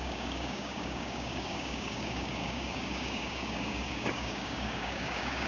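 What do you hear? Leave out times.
Steady rushing of a small stream flowing down a concrete channel.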